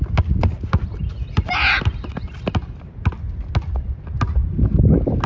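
Basketball being bounced on a court in irregular thuds, mixed with footsteps, during one-on-one play, with a short louder noise about one and a half seconds in.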